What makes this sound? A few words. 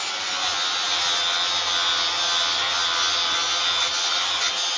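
angle grinder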